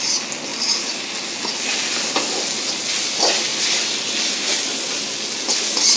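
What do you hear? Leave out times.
Prawns sizzling in oil and spice paste in a metal wok over a high gas flame, while a metal spatula stirs and scrapes against the pan in irregular clatters.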